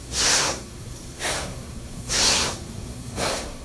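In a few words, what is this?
breathing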